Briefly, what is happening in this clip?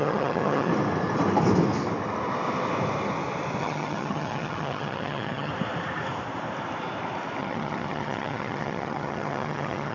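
CAF Urbos 100 tram approaching at low speed from a distance, heard as a steady rumble of wheel and running noise.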